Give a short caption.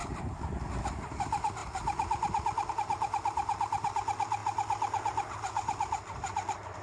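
Electric airless paint sprayer's pump running, first with a low rumble.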